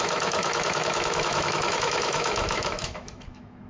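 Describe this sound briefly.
Black Usha sewing machine stitching a border strip onto fabric.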